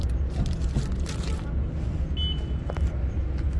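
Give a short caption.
Shopping handled in and around a car: a plastic-wrapped tissue pack rustling and being set down.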